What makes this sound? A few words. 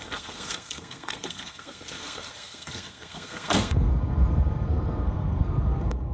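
pickup truck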